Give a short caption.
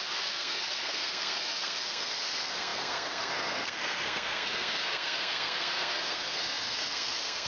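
Sea surf breaking and washing up a sandy beach: a continuous rush of waves, with swells of wash over the sand.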